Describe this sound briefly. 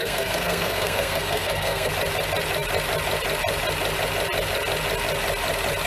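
Carbureted Ford V8 running at a steady idle with an even, rhythmic beat, freshly started after sitting about two years with a splash of gas down the carb. It sounds nice.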